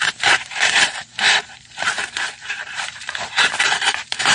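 A mailed package being cut open with a small knife and its packing pulled apart: an irregular series of short scrapes, tears and crinkles of paper and plastic.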